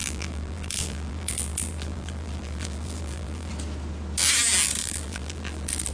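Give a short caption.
A plastic zip tie being pulled tight.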